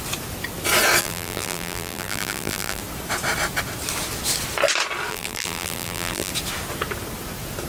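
Blue pencil scratching on paper in quick sketching strokes. A little past halfway come two sharp clicks as the pencil is put down on the wooden desk and a pen is picked up, followed by only faint light marks.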